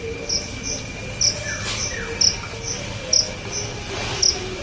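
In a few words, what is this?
insect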